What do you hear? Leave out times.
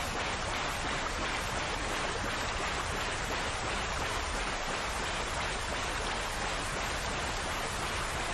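Steady, unbroken rain-like hiss of soothing noise for a colicky baby.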